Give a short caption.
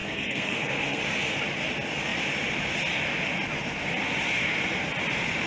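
Jet engines of an Airbus A320-family airliner taxiing past at close range.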